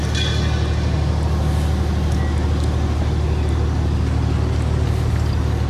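A steady low engine hum that keeps one even pitch and loudness throughout.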